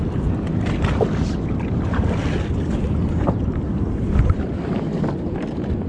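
Wind noise on the microphone over the rush of river water, with a few light knocks and clicks scattered through it.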